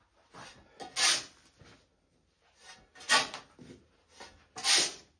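A shovel scraping into a pile of used green foundry sand and tossing it back, a short scraping rush each time, with three main scoops about a second and a half apart. The sand is being turned to break up clumps and mix it uniform before mulling.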